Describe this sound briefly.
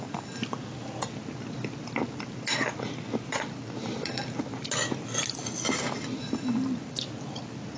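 A utensil clinking and scraping against a bowl.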